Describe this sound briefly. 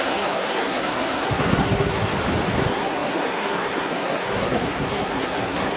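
Steady rushing wash of surf breaking on a flat sandy beach of the Bay of Bengal.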